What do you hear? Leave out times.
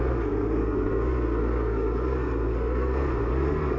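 Off-road racing motorcycle engine running under load.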